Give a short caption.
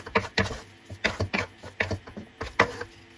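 Flour being stirred into the hot butter-and-water mixture for choux pastry: a utensil scraping and knocking against the pan in a quick, irregular run of strokes as the paste comes together.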